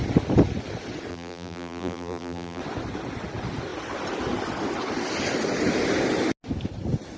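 Surf breaking and washing up a sandy beach, with wind buffeting the microphone in a few hard gusts in the first second. The surf swells louder later on, then the sound cuts out for an instant near the end.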